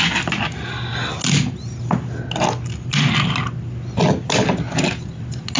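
Hot Wheels die-cast toy cars being set down on a wooden floor: a string of sharp clicks and light clatters, with a short burst of rustling at the start.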